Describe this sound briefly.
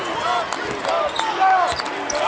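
Basketball being dribbled on a hardwood court, with short, repeated sneaker squeaks as players move.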